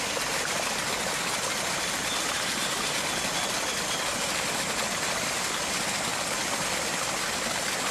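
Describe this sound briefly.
Steady rush of running water, like a stream, unchanging throughout, with faint thin high-pitched tones that come and go above it.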